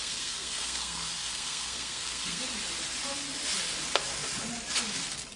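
Roasted flaxseed pouring from a pouch onto a wooden plate: a steady, even rush of small seeds falling and piling up. A single sharp click about four seconds in.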